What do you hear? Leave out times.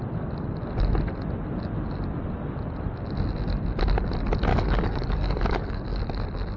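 Riding a bicycle with a mounted camera: steady road and tyre rumble with wind rushing over the microphone, broken by sharp knocks and rattles as the bike jolts over bumps and patches in the pavement.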